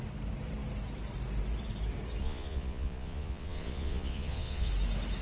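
Outdoor background: a low steady rumble, with small birds chirping a few times, mostly in the second half.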